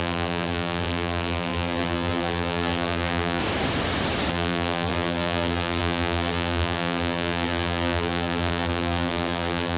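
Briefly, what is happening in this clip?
Rushing water of a mountain creek pouring over a rocky cascade.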